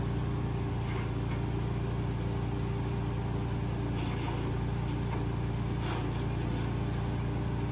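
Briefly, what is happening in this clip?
TK100WC commercial chipper/shredder running steadily.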